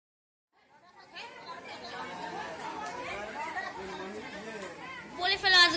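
Chatter of several people talking at once, starting after about a second of silence; a nearer, louder voice comes in near the end.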